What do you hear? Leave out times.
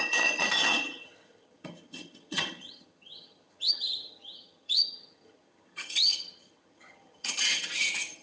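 Several sharp metallic clinks and knocks with a brief ring, as a homemade magnetic welding square and a square steel tube are set against a steel post.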